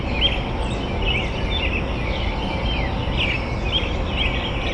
Soundscapes > Urban
AMBSubn-Summer Early Morning in a Neighborhood Subdivision, distant interstate traffic, birdsong, garbage truck, 5AM QCF SPring Hill Tennessee Sony M10
Early Summer Morning in a Neighborhood Subdivision, 5AM, distant interstate traffic, birdsong
field-recording, residential, suburbia, subdivision, neighborhood, summer, morning, birdsong